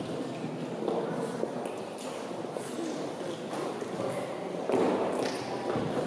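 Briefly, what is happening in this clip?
Many dancers' shoes stepping, tapping and scuffing on a wooden dance floor, with a murmur of overlapping voices, in a large hall.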